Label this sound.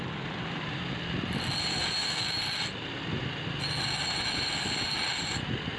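bench grinder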